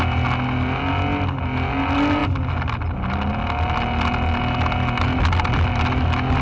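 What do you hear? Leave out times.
Off-road competition car's engine heard from inside the caged cabin, revving up and easing off again and again as it is driven over rough dirt. Frequent sharp knocks and rattles from the bodywork run through it.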